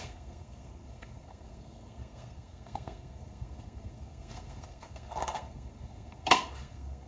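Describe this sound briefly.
Hands handling and opening a food package.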